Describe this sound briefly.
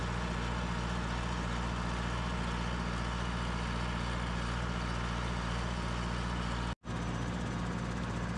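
Deutz D 6006 tractor's air-cooled diesel engine running steadily under load while driving the spreader through the PTO, a constant low engine note. It breaks off abruptly several times.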